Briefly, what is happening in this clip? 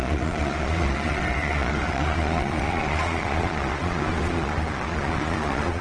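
Running sound inside a JR East 211 series electric multiple unit: a steady rumble of wheels on rail.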